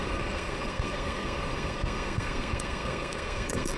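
Steady background hiss with a faint thin whine, a few soft thumps, and two sharp clicks in quick succession near the end.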